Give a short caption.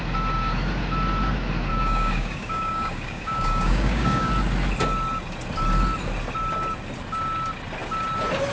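Toy dump truck reversing.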